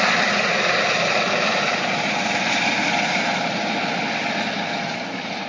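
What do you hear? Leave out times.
Eurocopter helicopter lifting off and flying away.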